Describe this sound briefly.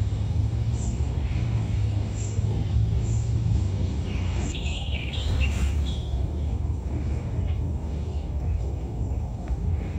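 Outdoor backyard ambience: small birds chirping on and off over a steady low background rumble.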